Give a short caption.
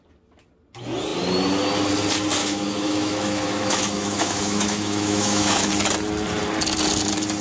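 Hoover WindTunnel upright vacuum cleaner running with its brush roll spinning on carpet.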